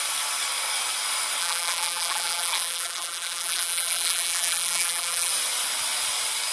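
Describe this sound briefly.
Electric angle grinder with a thin cut-off disc cutting into the steel blades on a harvester's auger shaft: a steady high grinding hiss that grows louder in spells as the disc bites into the metal.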